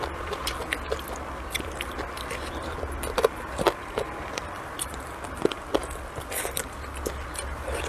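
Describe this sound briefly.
Close-miked eating of sticky wide potato noodles.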